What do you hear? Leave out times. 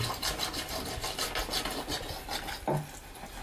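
Foley props worked by hand: many rapid, irregular scraping and rubbing strokes.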